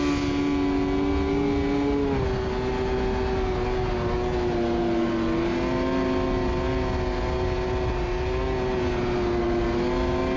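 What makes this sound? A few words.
snowmobile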